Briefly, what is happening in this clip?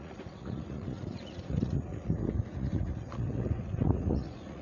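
Wind buffeting the microphone of a riding electric unicycle.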